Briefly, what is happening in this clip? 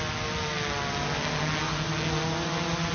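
Quadcopter with a 3D-printed frame in flight: its four electric motors and propellers keep up a steady whine.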